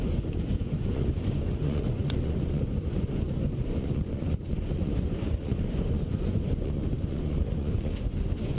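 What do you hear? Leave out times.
Heavy wind buffeting on the microphone of a camera carried by a mountain biker riding fast down a gravel track, mixed with the rumble of tyres on gravel.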